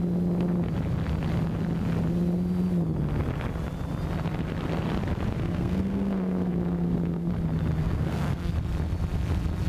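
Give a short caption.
DJI F450 quadcopter's brushless motors and propellers running at a steady pitch, with wind buffeting the onboard microphone.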